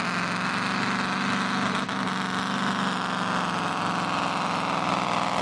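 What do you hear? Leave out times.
Scania V8 truck engine running at full throttle under heavy load while it drags a truck-pulling sled.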